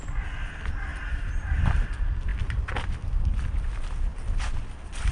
Humlebæk, Danmark - Liv
Krogerup Højskole emmer af liv, også uden for skolen, hvor der er et rigt fugleliv. Denne optagelse er af en flot forårs gåtur på skolens grønne områder.